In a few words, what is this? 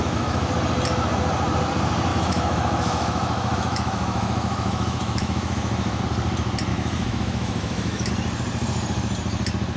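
tram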